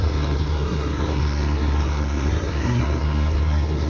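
Caterpillar motor grader's diesel engine running steadily as the machine moves along grading soil.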